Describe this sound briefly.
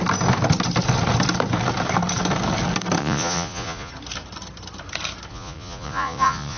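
Beyblade spinning tops whirring and clattering against each other in a plastic stadium, with many sharp clicks of collisions.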